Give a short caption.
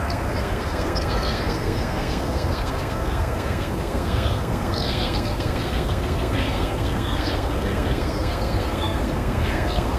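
Small birds singing, a dense run of short high chirps, over a steady low background rumble.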